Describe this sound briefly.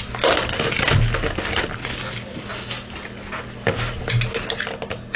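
Crinkling and tearing of a trading card box's cellophane wrap and its foil pack wrapper as they are handled, in several bouts after a quiet start, over a faint steady low hum.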